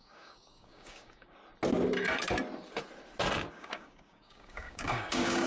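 Pieces of scrap metal being thrown down and clanging: three loud hits, about one and a half, three and a half and five and a half seconds in, the first and last ringing on briefly after a quiet stretch of handling.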